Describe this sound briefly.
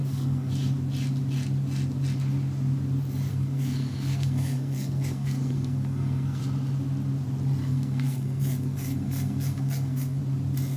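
A double-edge safety razor (an Edwin Jagger fitted with a King C. Gillette blade) scrapes through lathered beard stubble. The short strokes come irregularly, often in quick runs, over a steady low hum.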